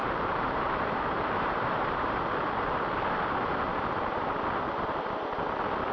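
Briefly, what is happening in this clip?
Electric motor and propeller of an HD-Wing RC flying wing running in flight, heard through its onboard camera as a loud, steady rush of motor and wind noise.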